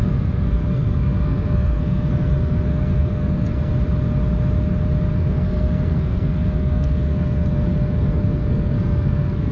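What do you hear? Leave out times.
Steady cabin noise of an Embraer 175 jet on final approach: the low rumble of airflow and its two turbofan engines.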